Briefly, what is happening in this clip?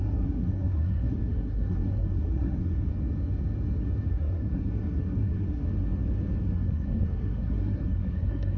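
Boeing 737-700's CFM56-7B turbofan engines at takeoff thrust during the takeoff roll and climb-out, heard from inside the cabin over the wing: a loud, steady low rumble with steady whining tones above it.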